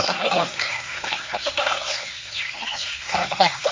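Young domestic goslings calling softly while they swim, with light water splashing from their paddling and wing-flapping.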